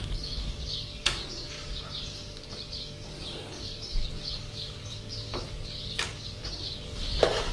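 Hands pressing and turning chicken breast in a stainless steel tray of panko breadcrumbs, a dry crumbly rustling with a few sharp clicks against the tray. A faint steady hum runs underneath.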